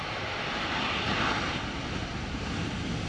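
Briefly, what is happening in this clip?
Boeing 737-500's twin CFM56 turbofan engines running at high power as the airliner rolls along the runway past the listener.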